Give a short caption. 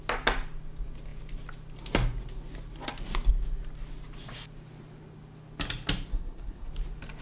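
Plastic case and parts of a Logitech MX Mechanical Mini keyboard being pried apart and handled: irregular clicks, snaps and knocks of plastic, with a small screwdriver working on the inside.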